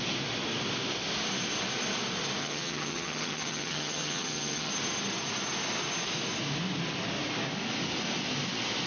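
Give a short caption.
Steady, loud din of machinery and crowd in a machine-tool exhibition hall.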